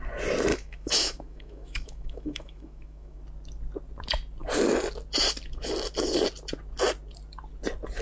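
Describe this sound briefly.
Close-miked eating of large red shrimp: shells crackling as they are pulled apart, biting, chewing and wet mouth clicks and smacks, coming in irregular bursts.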